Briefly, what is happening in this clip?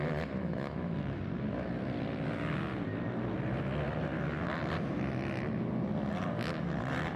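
Several racing ATV quads' engines running hard together, their pitch rising and falling continuously as the riders work the throttles.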